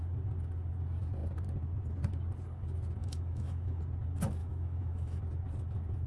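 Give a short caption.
Steel tweezers clicking and tapping against a drone's circuit board, wires and plastic frame: a handful of sharp, separate clicks.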